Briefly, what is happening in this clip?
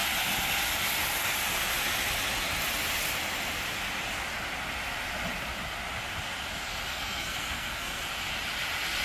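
Vehicles passing one after another on a rain-wet street, their tyres hissing on the water, each pass swelling and fading. Under the first passes there is a low rumble from a heavier vehicle, and a steady wash of street noise runs beneath it all.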